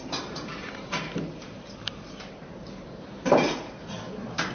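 Kitchen handling sounds: scattered clinks and knocks of utensils and dishes, with the loudest knock about three and a half seconds in and two more near the end.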